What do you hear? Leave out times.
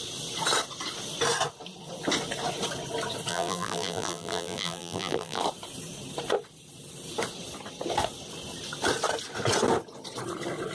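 Dishes being washed at a kitchen sink: a metal pot, lids and plastic bowls clattering and knocking against each other and the sink in irregular sharp knocks, over the steady hiss of running tap water.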